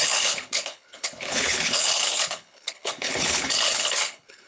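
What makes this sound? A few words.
small engine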